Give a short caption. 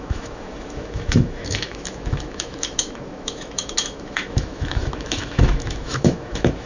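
Clicks and taps of a hex driver and the plastic gearbox housing of a Traxxas Slash being handled while its screws are taken out.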